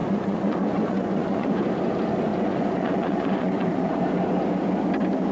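Diesel-electric locomotive running steadily, a constant deep hum with faint clicks over it.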